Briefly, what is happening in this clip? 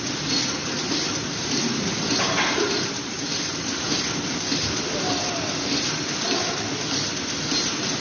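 Automatic plastic-spoon feeding and flow-wrap packing machine running, with a steady, rapid, even mechanical clatter from its conveyors and sealing mechanism.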